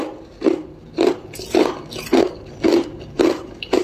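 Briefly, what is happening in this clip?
Hard ice being chewed.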